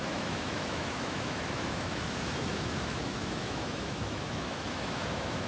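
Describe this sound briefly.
Small waves breaking and washing up the beach: a steady rush of surf.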